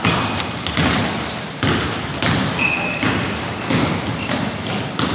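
Basketball bouncing on a gym floor as it is dribbled up the court, irregular echoing thumps about once or twice a second. A short high squeak sounds about three seconds in.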